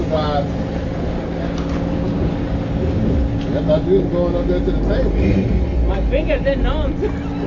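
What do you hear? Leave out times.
Jet ski engine idling steadily, with faint voices talking in the background.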